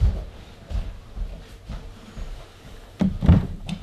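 Handling noise: a few dull knocks and bumps, the loudest about three and a half seconds in, as equipment is fiddled with in a small room.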